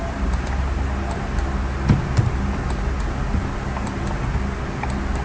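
Scattered light clicks of a computer keyboard and mouse as numbers are typed into fields, over a steady low hum.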